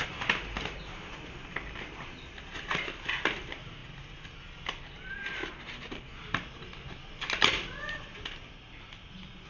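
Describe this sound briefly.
Scissors being handled out of their plastic-and-cardboard retail pack: scattered crinkles, clicks and taps.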